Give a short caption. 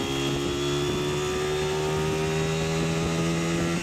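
MZ RT-125 motorcycle's 125 cc single-cylinder engine accelerating hard through the gears.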